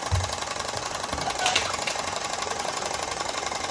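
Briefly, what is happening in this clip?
Wind-up timer of a pop-up shape-matching board game ticking fast and steadily while it runs down.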